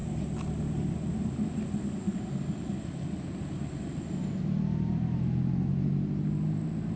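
Road traffic moving slowly uphill: motorcycle engines and a heavy diesel truck engine running together as a steady drone that grows louder about four seconds in.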